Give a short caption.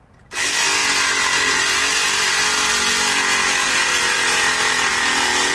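Small battery-powered jigsaw-style carving saw cutting through a pumpkin.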